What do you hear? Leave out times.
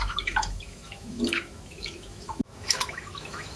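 Water splashing and dripping in a plastic basin as hands rub and turn a whole raw chicken in it, in irregular wet splashes.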